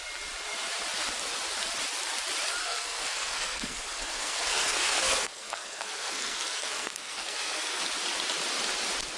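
Steady outdoor hiss with no clear single source, broken by a sudden jump about halfway through where the recording cuts.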